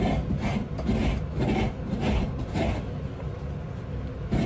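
Hands pressing and rubbing dry breadcrumbs onto battered corn dogs on a plate: a run of short scraping, rustling strokes about twice a second, then a pause and one more stroke near the end, over a steady low hum.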